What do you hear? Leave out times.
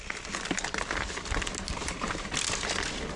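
Mountain bike rolling along a dirt trail: tyres crackling and clicking over the ground and debris, with rushing wind on the microphone.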